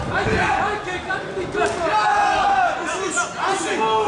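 Ringside crowd and cornermen shouting and cheering during a kickboxing bout, several voices calling over one another.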